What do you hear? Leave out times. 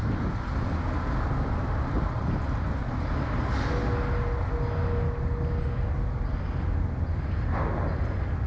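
Steady low rumble of a car's engine and tyres as it drives slowly up the loading ramp onto a ferry.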